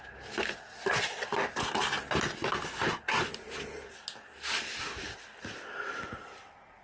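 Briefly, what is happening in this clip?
Cardboard of a folded perfume box being handled on a table.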